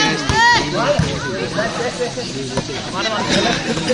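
Volleyball rally with players and onlookers shouting and calling, and two sharp slaps of hands striking the ball within the first second or so, the second one the loudest sound.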